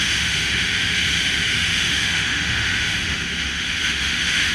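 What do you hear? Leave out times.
Cruiser motorcycle's engine running steadily under way, with wind rushing over the microphone.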